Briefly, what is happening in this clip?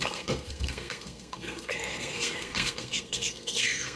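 Tarot cards being shuffled and drawn by hand: scattered light clicks and snaps of card stock.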